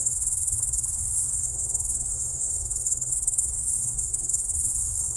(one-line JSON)
{"title": "Kelmė, Lithuania, night at cemetery", "date": "2019-07-23 23:40:00", "description": "standing at cemetery and listening to night's soundscape", "latitude": "55.64", "longitude": "22.93", "altitude": "121", "timezone": "Europe/Vilnius"}